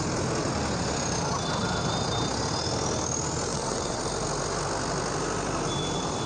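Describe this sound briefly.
Steady din of road traffic, a continuous rumble of engines and street noise without a break.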